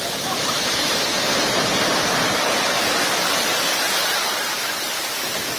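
Heavy storm surf breaking and washing up the beach in a loud, steady rush, swelling a little louder about two seconds in: waves raised by a tropical storm.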